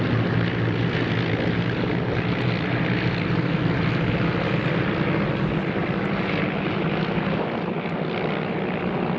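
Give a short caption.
Propeller engines of nine de Havilland Tiger Moth biplanes flying overhead in formation, four-cylinder Gipsy Major engines making a steady, layered drone.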